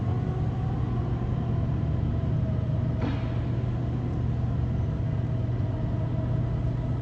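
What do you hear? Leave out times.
Battery-electric Crown reach truck driving and turning on a warehouse floor.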